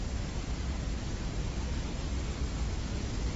Berlin Wall of Sound, rudow border birch grove 080909
Berlin, Germany